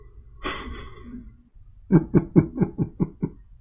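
A man laughing: a breathy gasp about a second in, then a run of about seven quick 'ha' bursts, each falling in pitch.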